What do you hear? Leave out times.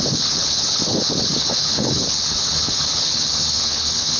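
A steady, high-pitched insect chorus that does not let up, with faint scattered low knocks and rustles underneath.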